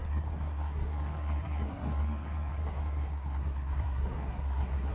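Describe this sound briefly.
Heavy diesel earthmoving equipment (dump trucks and bulldozer) running steadily with a deep rumble.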